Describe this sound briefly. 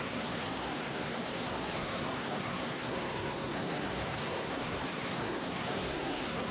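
Outdoor ambience: a steady, high-pitched drone of insects over a soft hiss.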